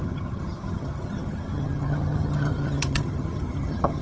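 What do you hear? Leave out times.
Low, steady engine-like hum running throughout, with a few sharp clicks and one short chirp.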